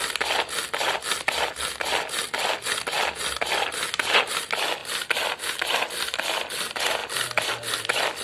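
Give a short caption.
Manual pull-cord vegetable chopper worked over and over, its steel blades spinning through onion pieces in the bowl and chopping them finer.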